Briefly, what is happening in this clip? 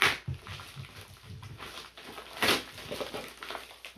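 A parcel being opened by hand: irregular rustling and crinkling of packaging.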